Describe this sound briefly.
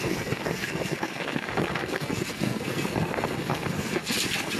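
Wind buffeting the microphone over a steady hum of engines and traffic, with a few faint knocks and scrapes of metal.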